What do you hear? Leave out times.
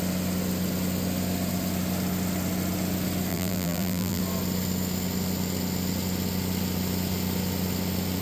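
Katolight 110 kVA generator set's engine running at a steady, unchanging speed, a constant low drone with no misses. It runs smoothly now that it has been got going again.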